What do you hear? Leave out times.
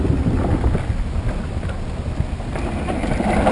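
Wind buffeting the microphone.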